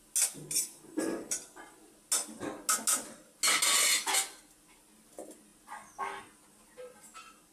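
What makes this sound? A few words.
kitchen utensils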